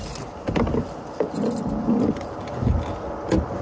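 Rattling, clicks and knocks of someone handling things inside a car, with a sharp click about three and a half seconds in.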